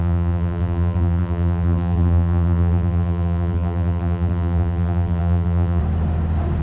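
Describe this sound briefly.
Tractor diesel engine running steadily while the tractor drives on the road, heard from inside the cab.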